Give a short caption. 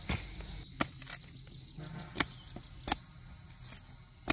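A steady, high-pitched insect chorus, with sharp knocks and clicks scattered through the first two-thirds.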